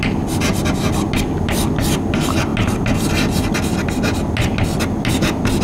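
Chalk writing on a chalkboard: faint, irregular taps and short scratches as letters are written.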